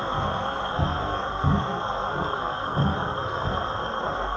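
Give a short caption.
Small electric air pump running with a steady hum, driving air through air stones that bubble in two beakers of water, with a few soft low thumps.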